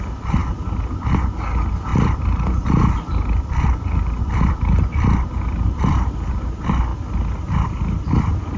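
A one-year-old Siberian forest cat purring contentedly while being stroked: a soft, low, continuous purr that pulses about twice a second.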